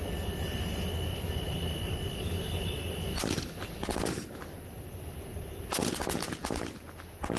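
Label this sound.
firecracker string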